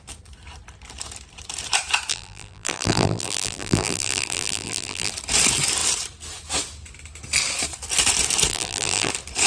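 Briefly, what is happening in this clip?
Plastic garment packaging crinkling and size-sticker backing peeling off as clothing is tagged by hand: irregular rustling with scattered clicks and a few short, louder rips.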